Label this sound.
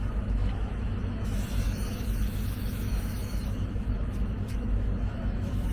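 machinery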